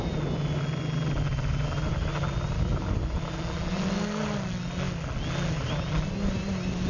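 Quadcopter drone's propellers and motors whirring in flight, a steady hum whose pitch wavers up and down as the motors change speed, with a constant high whine above it.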